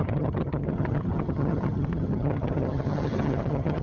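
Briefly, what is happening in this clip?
Strong wind buffeting the microphone on a sailboat under sail, in gusty irregular blasts, over the wash of waves against the hull.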